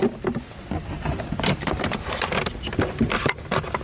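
Kitchen things being rummaged through in a plastic storage box: a quick run of clicks, knocks and rustles as pans, plastic egg cartons and bagged food are moved about by hand.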